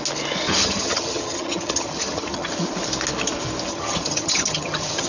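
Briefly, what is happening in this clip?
A person chewing a mouthful of fried food: irregular wet mouth clicks and small crisp crackles, with a few louder ones scattered through.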